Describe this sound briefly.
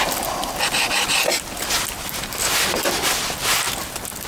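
Opinel folding knife slicing raw chicken on a wooden cutting board: repeated sawing strokes, with a few sharp taps of the blade on the board.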